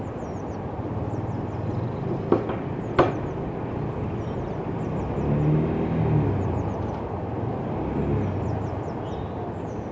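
Outdoor ambience: a steady rumble of road traffic with a vehicle passing about halfway through, birds chirping high above it, and two sharp knocks close together about two and a half seconds in.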